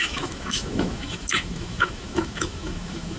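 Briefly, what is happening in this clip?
Close-miked chewing of a steamed green siomai dumpling: wet mouth sounds with many sharp, irregular clicks.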